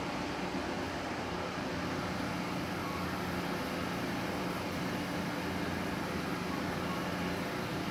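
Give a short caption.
Heavy-duty lathe running steadily while its tool cuts grooves into a large steel roll: a constant machine hum with a low steady tone under an even haze of cutting noise.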